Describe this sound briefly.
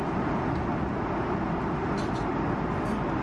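Steady cabin noise of an Airbus A330-300 in cruise flight.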